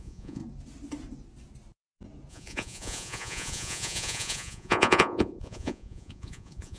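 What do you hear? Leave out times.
Laundry detergent and powders being poured into a top-loading washer's stainless steel drum, with irregular knocks and clinks of the bottles and containers.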